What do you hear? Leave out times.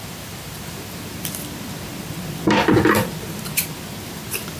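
Scissors snipping floral tape on a beaded wire stem.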